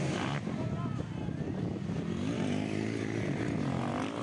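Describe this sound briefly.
Motocross dirt bike engines revving up and falling back again and again as the bikes race along the track and take the jumps, with a voice talking over them.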